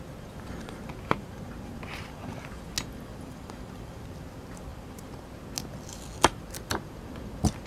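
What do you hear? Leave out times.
Small plastic Playmobil toy pieces clicking and tapping as they are handled and fitted: several short, sharp clicks scattered through, over a faint steady hiss.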